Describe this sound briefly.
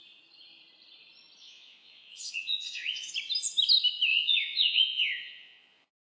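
Songbirds singing.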